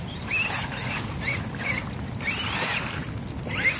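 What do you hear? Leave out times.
Axial RC crawler truck's electric motor and gears whining in many short, irregular bursts as the throttle is worked, its tyres spinning and churning through wet mud.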